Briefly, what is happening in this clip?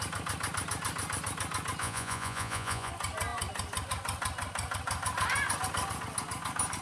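Single-cylinder diesel engine of a G1000 two-wheel hand tractor running with a steady, fast chug as the tractor is driven on cage wheels through a wet rice paddy.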